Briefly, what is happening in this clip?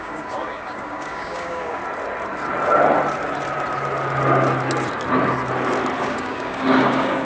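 C-27J Spartan's twin Rolls-Royce AE 2100 turboprops and six-bladed propellers droning as the aircraft comes round in a steeply banked wingover.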